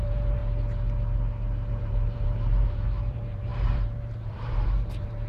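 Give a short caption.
Truck engine running steadily, a low hum with a faint steady whine above it, broken now and then by short rushes of noise.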